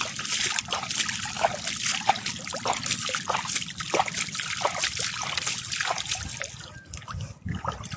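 A hooked mangrove snapper thrashing at the water's surface as it is reeled in, a run of rapid splashing that dies down near the end.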